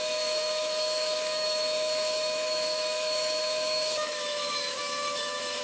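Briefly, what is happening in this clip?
CNC router spindle running with a steady high-pitched whine while it cuts an MDF board; the pitch wavers slightly as the cutting load changes.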